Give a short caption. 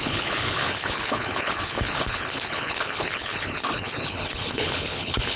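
Tomato frying and sizzling in a pan with a sautéed chili, garlic, ginger and onion paste as it is stirred, with a steady sizzle and a utensil clicking against the pan now and then.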